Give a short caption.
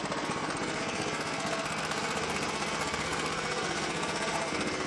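Kawasaki engine of a John Deere lawn tractor running at a steady, even speed on its newly replaced governor, which seems set just right.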